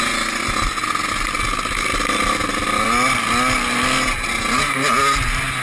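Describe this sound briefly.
Dirt bike engine heard from the rider's helmet camera, revving up and falling back again and again as the bike accelerates and shifts around a motocross track.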